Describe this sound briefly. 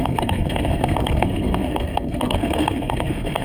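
Mountain bike riding a rocky desert dirt trail.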